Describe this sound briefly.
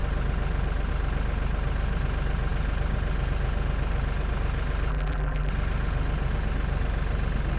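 Tractor engine idling steadily at constant speed.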